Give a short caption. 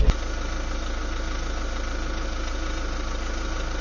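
Car engine and road rumble heard inside a moving car.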